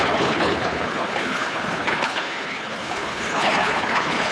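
Spectators chattering in the background, with one sharp smack of an impact about two seconds in.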